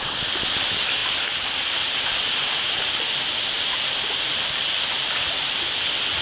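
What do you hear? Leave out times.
Narrow waterfall spilling down a rock face into a pool, a steady rushing of falling water.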